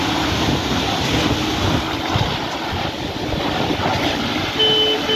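Truck-mounted concrete pump running steadily while it pumps concrete through the discharge hose onto the slab. A truck's reversing alarm beeps twice near the end.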